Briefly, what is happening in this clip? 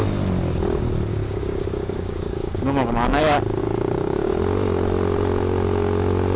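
Suzuki Satria FU's single-cylinder engine running steadily under way.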